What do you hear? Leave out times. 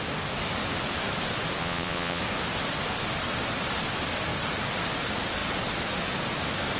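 Steady rushing of a waterfall, an even hiss of falling water.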